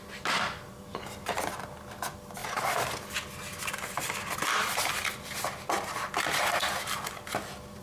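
Cardboard packaging being handled: small cardboard boxes slid and lifted out of a tablet's box and a card sleeve opened, giving scattered taps, scrapes and rustles, the sharpest a little past four seconds in.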